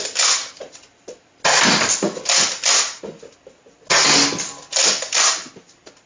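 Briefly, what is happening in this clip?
Nerf Hyper Impulse-40 blaster being primed and fired over and over.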